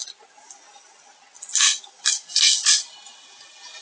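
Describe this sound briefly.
Sharp cracking snaps as a plastic pry tool works the cracked display assembly of a Nokia Lumia 930 loose from its frame. The snaps are the adhesive and the broken glass giving way.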